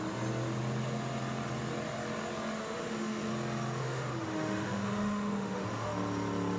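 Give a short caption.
Modified off-road 4x4's engine revving hard and held at high revs under heavy load as it climbs out of a mud pit, its pitch swinging up and down.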